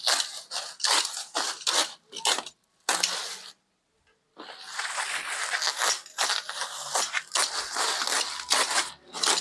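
Plastic bubble wrap being cut and pulled off a cardboard carton: a run of sharp crackles and rustles. It stops for about a second near the middle, then the wrap crinkles continuously as it is torn away.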